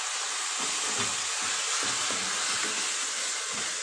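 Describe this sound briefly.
Tomato and onion masala sizzling steadily in a steel kadai while a wooden spatula scrapes and knocks against the pan as it is stirred.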